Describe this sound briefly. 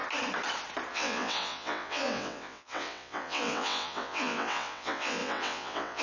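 Table tennis ball being played back and forth.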